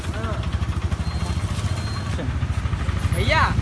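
A motor vehicle engine idling close by: a low, rapid, steady rumble, with brief voices over it.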